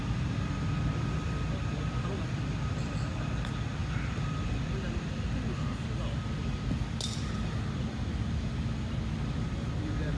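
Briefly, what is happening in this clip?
Outdoor ambience: a steady low rumble with a faint steady high hum, faint distant voices, and a few sharp clicks.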